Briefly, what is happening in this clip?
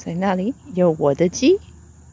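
A person speaking slowly in short phrases with pauses, over a continuous high-pitched insect trill, as of crickets.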